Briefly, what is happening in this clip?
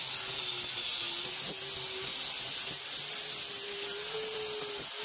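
Electric angle grinder with an abrasive disc running continuously while grinding and smoothing a steel sheet and its edge: a steady high whine over a hiss of abrasion, its pitch wavering slightly as the disc works against the metal.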